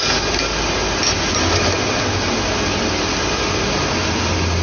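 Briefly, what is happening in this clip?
Metal lathe running with a steady motor hum and a few faint light clinks.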